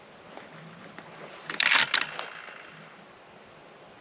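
A brief cluster of sharp clacks about two seconds in, over a faint steady chirr of insects.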